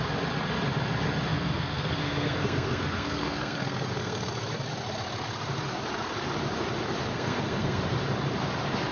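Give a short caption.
A pair of Class 37 diesel locomotives, their English Electric V12 engines working hard on full power, approaching and passing.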